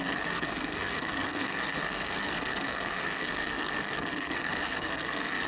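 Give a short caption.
Steady hiss with a high whine that never changes, picked up by the onboard camera of an FX-61 Phantom that is lying still in grass with its motor stopped.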